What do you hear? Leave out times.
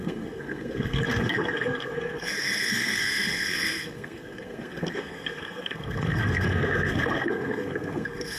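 A scuba diver breathing underwater through a regulator.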